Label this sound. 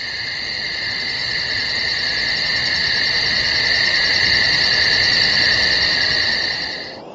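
insects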